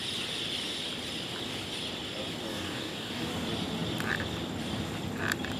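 Tropical outdoor ambience: a steady high-pitched chorus, like insects or frogs, over a low rumble of wind and surf. Two short, harsh squawks come through about four and five and a half seconds in, from the parrots in the trees.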